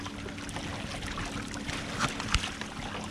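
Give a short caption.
Water splashing and trickling against the hulls of a Hobie Adventure Island sailing kayak under sail, with scattered small clicks and two sharp knocks.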